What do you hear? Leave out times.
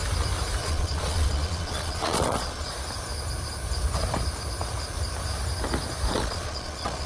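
Insects chirping steadily in the forest, over a low rumble, with a few short knocks.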